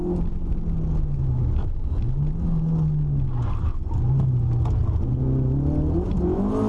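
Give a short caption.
Competition car's engine heard from inside the cabin, pulling hard up through the revs and dropping sharply again and again as the driver shifts gears and lifts for corners on a hill climb run.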